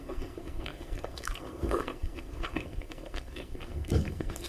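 Close-miked mouth sounds of chewing soft rolled blini filled with cottage cheese: a run of small clicks, with one louder click about four seconds in.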